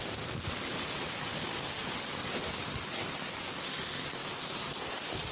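Heavy rain pouring steadily on hard ground, with a few sharp taps standing out about two and a half and three seconds in.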